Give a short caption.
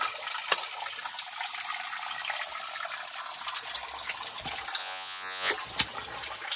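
Shallow creek water running and trickling over limestone rock, a steady hiss.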